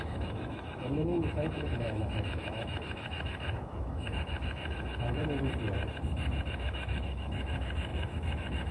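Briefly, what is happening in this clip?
A spirit box (a radio that sweeps rapidly through stations) scanning: a steady, rasping stream of choppy static.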